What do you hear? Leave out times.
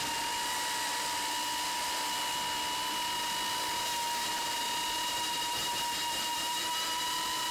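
Eachine X220 quadcopter's brushless motors and propellers in flight, a loud steady high whine over rushing air noise, picked up by a camera on board the craft.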